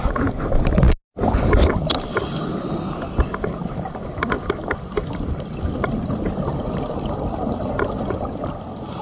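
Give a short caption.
Underwater sound through a camera housing: a steady low rumble of water.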